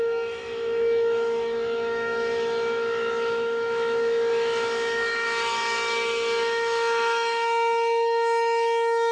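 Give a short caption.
ACA P-15 Penetrator rotating electromechanical warning siren sounding its steady alert tone, swelling and fading as the horn turns.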